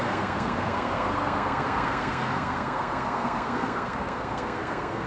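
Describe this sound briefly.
Steady road traffic noise that swells and fades as vehicles pass.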